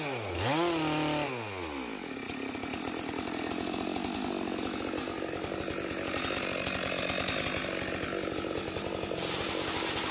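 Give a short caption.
Stihl MS 462 two-stroke chainsaw at full throttle, ripping lengthwise through a dry walnut log under its own weight; the engine note sags briefly a few times as the chain bites.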